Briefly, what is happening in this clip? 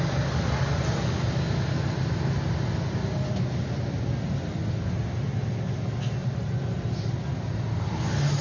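Interior of a Scania OmniLink city bus under way.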